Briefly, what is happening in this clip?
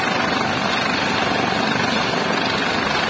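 Eurocopter AS365 Dauphin twin-turbine helicopter running on the deck with its main rotor turning, its thin turbine whine under the rotor noise.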